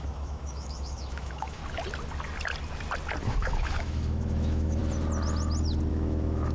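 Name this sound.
water splash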